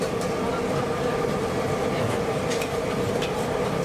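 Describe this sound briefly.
Metal spatula repeatedly scraping and clacking against a steel wok as egg is scrambled beside pad thai noodles.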